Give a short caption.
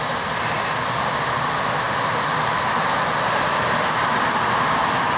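Road traffic.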